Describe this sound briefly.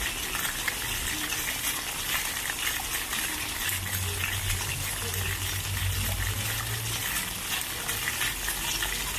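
Small ground-level fountain jets spurting up and splashing steadily back onto wet paving stones, a continuous hiss of falling water with little scattered drips.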